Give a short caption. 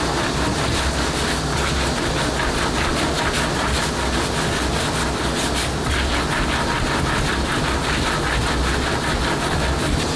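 Hands rolling soft pretzel dough into a long rope on a floured work surface.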